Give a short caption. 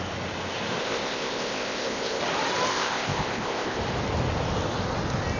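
Ocean surf.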